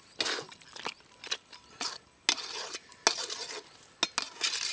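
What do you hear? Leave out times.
A ladle stirring pork curry in a metal cooking pot.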